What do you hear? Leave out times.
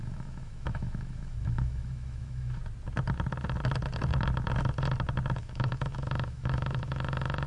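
Hyundai Galloper 4x4's engine running steadily while it climbs a rough dirt track, heard from inside the cabin.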